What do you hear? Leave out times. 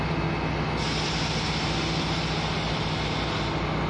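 New York City subway A train standing at the platform, its steady hum running throughout.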